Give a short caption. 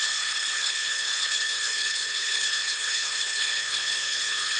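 Impact driver spinning a Lucas 15AC alternator on the bench.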